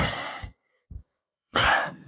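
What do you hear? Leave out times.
A man breathing out hard with the pulls of a seated cable row.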